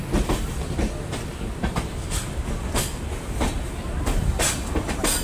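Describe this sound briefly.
Passenger train running on the rails: a steady low rumble with sharp clicks as the wheels pass over rail joints, a dozen or so at uneven spacing.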